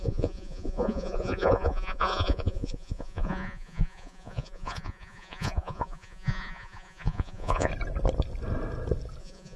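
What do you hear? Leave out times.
Water sloshing and gurgling around a speargun-mounted camera as a spearfisher swims and dives, with scattered knocks and clicks.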